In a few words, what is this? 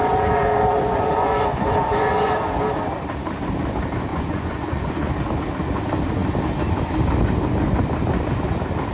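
steam train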